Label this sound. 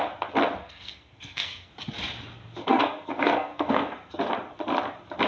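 peanuts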